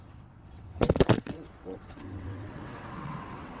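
A spin-on oil filter being wrenched loose with a pliers-type filter wrench: a quick burst of sharp cracks about a second in as the stuck filter breaks free, then a softer steady scraping as it turns.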